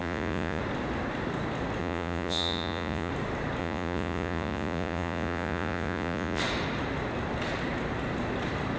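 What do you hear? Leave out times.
Steady hiss of room noise in a large hall.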